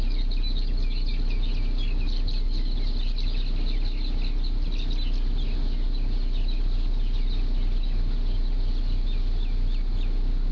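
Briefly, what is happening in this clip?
A ferry's engine running with a steady low drone as the boat cruises.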